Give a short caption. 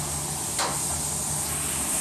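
Steady loud mechanical noise with a low hum, broken by scattered sharp knocks and clatters, which come mostly in the first two-thirds.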